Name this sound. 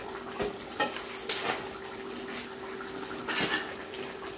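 skimmer on pot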